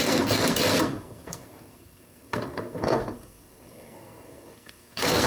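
Cordless impact driver running in several short bursts as it backs out the bolts holding the upper radiator fan shroud. There is a cluster of bursts in the first second, two shorter ones around the middle and another near the end, with quiet gaps between.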